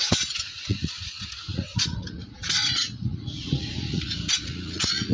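Forged knife blanks clinking and scraping against one another as they are handled and spread into a pile, a run of irregular metallic clicks with a few brighter scrapes.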